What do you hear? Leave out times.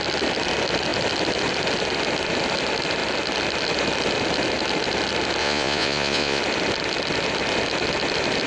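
Steady wind rush over the microphone of a moving motorcycle, with its engine running underneath at a constant cruising speed.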